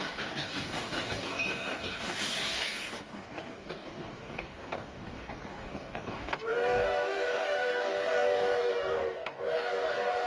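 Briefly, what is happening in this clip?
Steam locomotive chuffing as it pulls past.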